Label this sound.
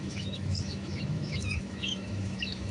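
bird chicks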